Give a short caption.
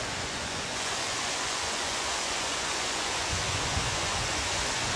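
Alpine waterfall falling in long plumes onto rock: a steady, even noise of water.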